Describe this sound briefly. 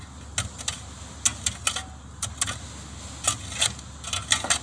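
Shovel blades scraping and clinking against a steel bow ramp as mud is shovelled off it, in irregular strokes. Under them runs the vessel's engine as a steady low drone.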